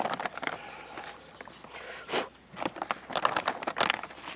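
Clear plastic zip-lock bag crinkling and rustling in the hands, in a string of short, irregular rustles.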